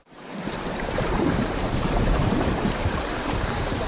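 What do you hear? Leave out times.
Rushing whitewater of a shallow river rapid splashing around a kayak's hull, with wind buffeting the microphone.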